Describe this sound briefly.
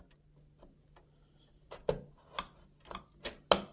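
MSI GTX 970 graphics card being pressed into a motherboard's PCIe x16 slot: scattered small plastic-and-metal clicks and knocks.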